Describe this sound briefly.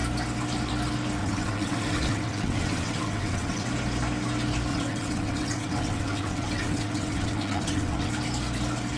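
Aquarium water trickling and bubbling steadily over a low steady hum and a low regular pulse.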